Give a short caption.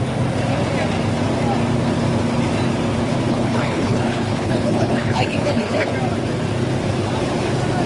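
Mini dal mill running steadily, its electric motor giving a constant loud hum.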